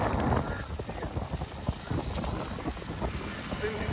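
Wind buffeting the microphone: an irregular low rumble, louder in the first half second.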